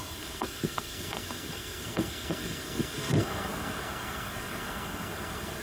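A screwdriver turns the small screws of a grey PVC conduit body's cover, and the plastic cover seats against the body. A series of light clicks and taps comes from the screwdriver and plastic, with one sharper knock about three seconds in.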